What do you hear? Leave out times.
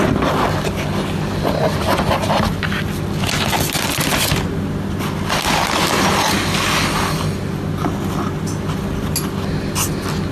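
Handling noises as a cardboard gift box is opened and moved about on loose plastic wrap: rustling, crinkling and scraping in irregular bursts.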